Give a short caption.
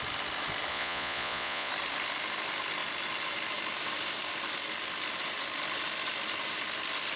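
Bosch corded electric drill switched on and running steadily at speed, driving a lathe milling attachment's spindle and fly cutter.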